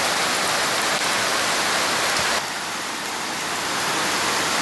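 Heavy rain pouring steadily onto leaves and foliage. The sound drops a little in level about halfway through, then builds again.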